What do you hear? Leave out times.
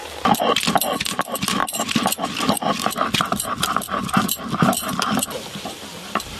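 Ginger and green chillies being crushed with a stone roller on a stone grinding slab (sil-nora).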